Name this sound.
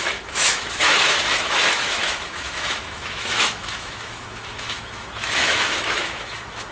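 rustling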